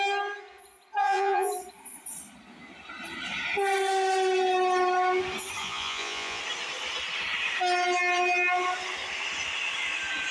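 Indian Railways WAP-4 electric locomotive's air horn sounding four blasts as the train passes: a short one, a very short one, a long loud one, then another short one. Between and under them, the rolling wheel-and-rail noise of the passing coaches.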